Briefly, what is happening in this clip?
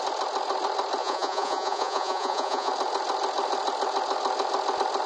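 Hesston 1880DT loader tractor's diesel engine idling steadily, with a fast even chugging.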